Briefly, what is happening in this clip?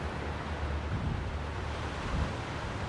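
Heavy tropical-storm wind and rain, with gusts buffeting the microphone as a steady low rumble under an even hiss.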